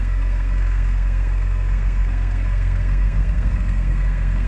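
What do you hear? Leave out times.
An off-road 4x4's engine idling steadily.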